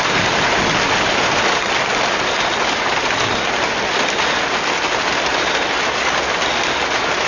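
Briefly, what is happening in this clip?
Rain falling steadily on rainforest foliage.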